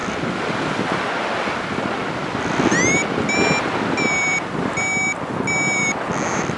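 Wind rushing over the microphone with a flight variometer beeping. About two and a half seconds in, one beep glides upward, then a run of short, even-pitched beeps follows at roughly 1.5 a second: the vario's signal of rising air.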